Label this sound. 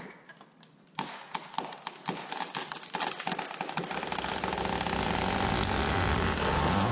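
falling tree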